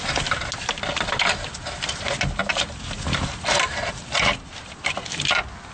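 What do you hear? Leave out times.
Light clicks and knocks of metal parts being handled.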